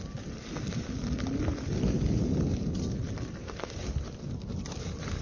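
Wind buffeting the microphone over the rumble of a Veteran Sherman electric unicycle's tyre rolling over a rough dirt trail, with scattered sharp clicks and knocks.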